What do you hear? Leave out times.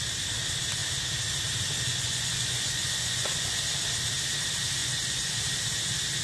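Insects droning steadily and evenly, with a constant low hum underneath.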